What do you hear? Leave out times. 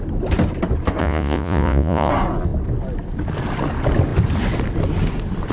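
Wind buffeting the microphone on a boat at sea over a steady low rumble, with water washing against the hull. A few brief knocks and rustles come from hands working close to the microphone.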